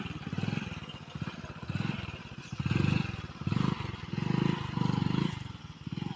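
Hero Splendor Plus motorcycle's single-cylinder four-stroke engine revving in about half a dozen surges, the throttle opened and eased again and again as the bike pulls through mud.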